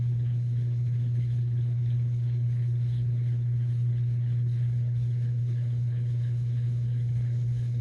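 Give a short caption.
Steady low electric hum with faint higher overtones, unchanging in pitch and level throughout.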